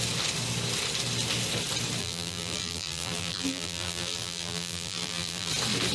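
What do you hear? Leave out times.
Banh khot batter of rice flour and coconut milk sizzling steadily in the wells of a mini pancake pan. A few sharp clicks of chopsticks against the pan stand out.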